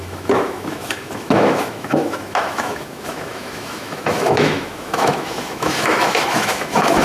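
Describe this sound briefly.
Hard plastic door trim panel being handled and turned over: irregular knocks, clicks and scraping of plastic parts.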